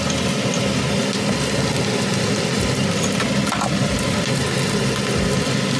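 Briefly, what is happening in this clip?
Leafy greens sizzling as they are stir-fried in a hot wok, a steady hiss. A few sharp clicks of the cooking utensil against the pan come through.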